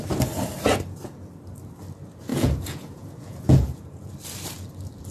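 Bubble wrap rustling and crinkling in a few short spells as a wrapped item is handled, with a dull thump a little past the middle.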